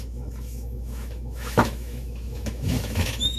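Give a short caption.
Scattered clicks and rustling from a ratchet belt and its metal buckle being handled and unfastened at the waist.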